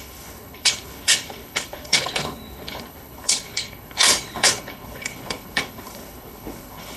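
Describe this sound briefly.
Scattered sharp clicks and knocks of a metal filing-cabinet lock bar being handled and set against a steel filing cabinet.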